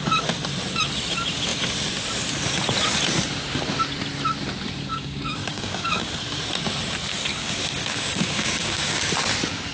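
Outdoor ambience with a bird calling in short, repeated high notes, over a low steady hum and scattered light clicks.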